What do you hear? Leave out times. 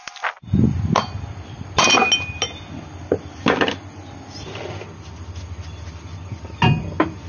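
Hand tools and steel bolts clinking and knocking irregularly against a propeller shaft center bearing mount while it is being bolted up under a pickup.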